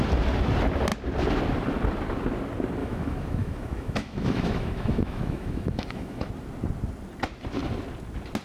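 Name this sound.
fireworks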